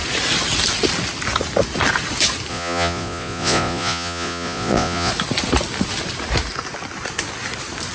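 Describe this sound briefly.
Footsteps pushing through dense undergrowth: leaves rustling and twigs snapping in irregular sharp cracks.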